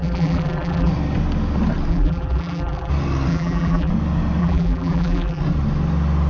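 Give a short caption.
Kubota B2601 compact tractor's three-cylinder diesel engine running under load while its front-loader stump bucket digs into a stump.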